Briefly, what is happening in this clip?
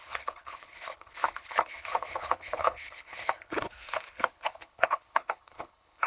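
T8 Torx precision screwdriver unscrewing the lid screws of a hard drive.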